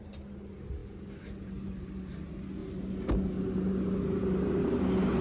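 Car engine running with a steady low hum. A single sharp knock comes about three seconds in, then a loud rushing noise builds over the last few seconds and drops away at the end.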